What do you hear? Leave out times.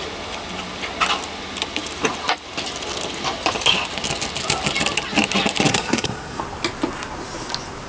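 Screwdriver driving screws into a 3D-printed plastic gearbox housing.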